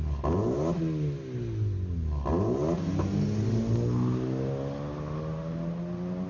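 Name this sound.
car exhaust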